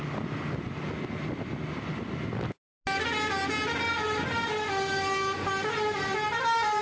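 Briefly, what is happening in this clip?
A bus's multi-tone "basuri" telolet air horn playing a tune of stepping notes, often several tones sounding together, over engine and traffic noise.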